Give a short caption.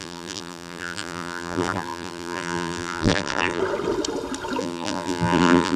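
Muffled underwater water noise picked up by a camera submerged in the sea.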